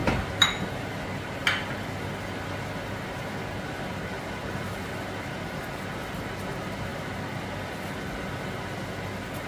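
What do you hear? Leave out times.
A cooking ladle and bowl clinking and knocking against a pot of boiling soup, about eight separate clinks spread across the stretch.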